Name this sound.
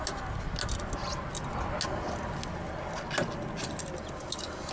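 fastener clips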